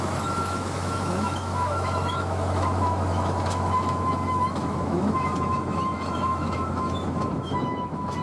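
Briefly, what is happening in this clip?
Alan Keef four-wheel diesel-hydraulic narrow-gauge locomotive running past with its coaches: a steady low engine drone that builds as the train nears and passes.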